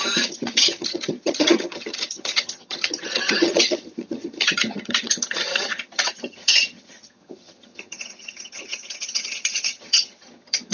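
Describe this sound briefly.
Handling noise from electrical work on a consumer unit: a few heavy knocks and bumps.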